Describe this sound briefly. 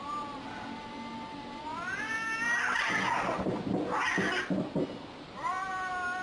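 A cat yowling in long drawn-out calls.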